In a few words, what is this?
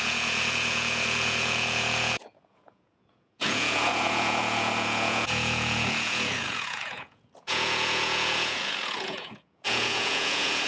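jigsaw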